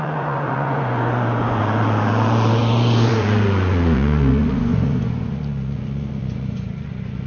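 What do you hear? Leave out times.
2015 Subaru WRX's turbocharged flat-four, through a cat-back exhaust with a resonator and a muffler delete, driving up and past close by. The engine note falls, holds.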